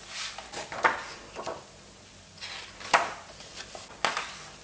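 Pages of a large art book being turned by hand: several swishing, flapping sweeps of paper, some with a light knock as the page or hand lands.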